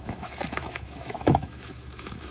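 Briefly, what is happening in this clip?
Plastic bubble wrap and packaging crinkling and rustling as a blind box is handled open and the wrapped figure pulled out.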